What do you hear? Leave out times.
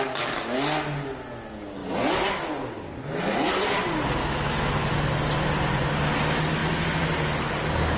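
BMW M4 twin-turbo straight-six engines with aftermarket sport exhausts, revved repeatedly at low speed: the engine note rises and falls several times, with clusters of sharp exhaust crackles and pops on the lift-off.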